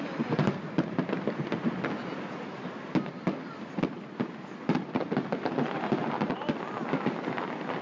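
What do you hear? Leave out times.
Aerial fireworks display going off: a dense run of sharp bangs and crackles at irregular intervals, several in quick succession at times.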